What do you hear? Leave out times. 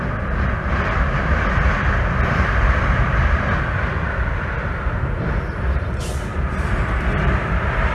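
Strong blizzard wind blowing steadily: a rushing noise over a deep rumble of wind buffeting the microphone.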